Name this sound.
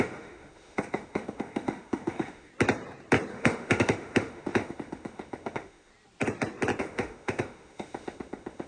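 firecrackers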